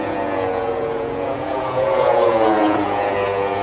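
MotoGP racing motorcycles at high revs, several engines overlapping as the bikes pass; the pitch climbs about two seconds in as the bikes accelerate.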